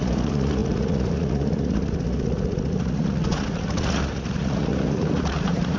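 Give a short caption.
A kids' racing kart's single-cylinder Predator small engine running hard at high revs, heard on board the kart.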